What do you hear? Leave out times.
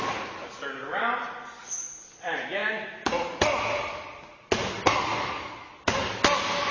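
Boxing gloves smacking into leather focus mitts during a left-hook counter drill.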